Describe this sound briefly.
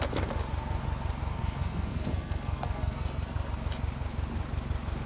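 Subaru Impreza WRX STi's turbocharged flat-four engine idling with an even, pulsing exhaust note at the tailpipe.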